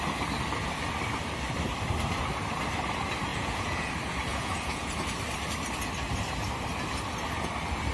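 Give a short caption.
Indian Railways passenger coaches passing at moderate speed.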